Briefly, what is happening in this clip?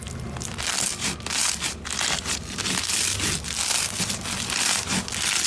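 Hands squeezing slime.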